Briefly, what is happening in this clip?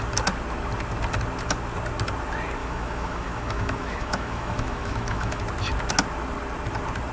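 Typing on a computer keyboard: a run of irregular key clicks over a steady low background hum.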